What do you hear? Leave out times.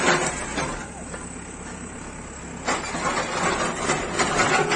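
JCB 3CX backhoe loader's diesel engine running steadily while its rear bucket rips into mud walls.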